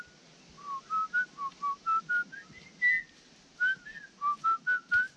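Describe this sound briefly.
A person whistling a tune: short notes rising and falling in phrases, with scattered clicks underneath.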